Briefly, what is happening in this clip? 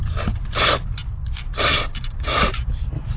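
Aerosol can of white lithium grease.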